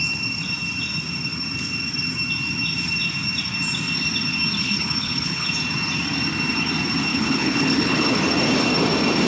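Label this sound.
engine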